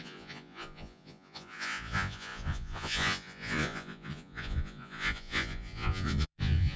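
A freshly landed horse mackerel flapping on a concrete pier: irregular light slaps and taps of its body and tail on the concrete. The sound cuts out briefly near the end.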